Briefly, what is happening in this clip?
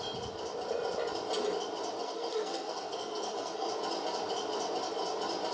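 1/16-scale full-metal RC Tiger I tank running on its stand, giving a steady engine-idle sound.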